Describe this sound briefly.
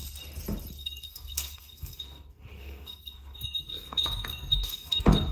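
A small bell jingling on and off as a tabby cat plays with her toy, with a few soft thumps of the cat moving on the rug.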